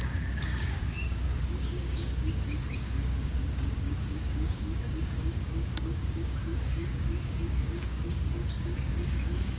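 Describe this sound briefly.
Birds chirping outdoors over a steady low rumble.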